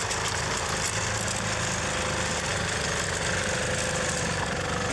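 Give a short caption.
Argo 6x6 amphibious ATV's small engine running under load as it drives through snow and mud, its pitch shifting with the throttle.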